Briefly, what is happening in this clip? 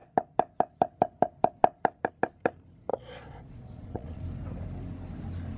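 Cleaver chopping soaked dried red peppers on a round wooden chopping board.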